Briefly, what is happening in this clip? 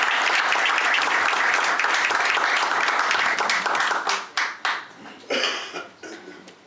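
Audience applauding.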